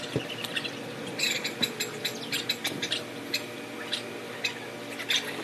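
Irregular small ticks and crackles as battery acid is fed through a plastic tube into the cells of a 6-volt Yuasa motorcycle battery.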